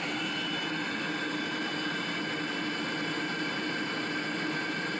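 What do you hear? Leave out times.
Gas-fired steam humidifier's combustion blower and burner running steadily: a continuous rushing whir with several steady tones in it.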